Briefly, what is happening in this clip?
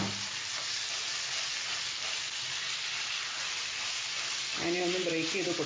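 Onion and spice masala frying and sizzling in a nonstick frying pan, stirred and scraped with a plastic spatula.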